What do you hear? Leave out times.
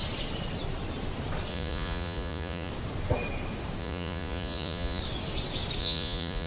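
Llama calling.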